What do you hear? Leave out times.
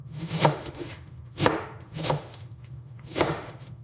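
Chef's knife shredding red cabbage on a cutting board: a few scattered cuts.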